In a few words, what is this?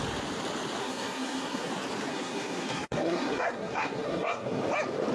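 skid steer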